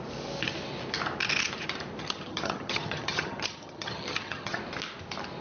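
Casino chips clicking against each other as they are handled in a stack, a run of sharp, irregular clicks several times a second, with playing cards being dealt onto the felt.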